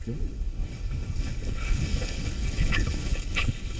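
Wind buffeting the camera microphone as a steady low rumble. Two sharp clicks come near the end.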